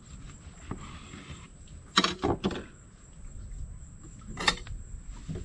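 A few sharp knocks and clatters from a knife and food being handled on a boat's fibreglass deck: a small click, then two or three knocks about two seconds in and one more near five seconds, over a faint low rumble.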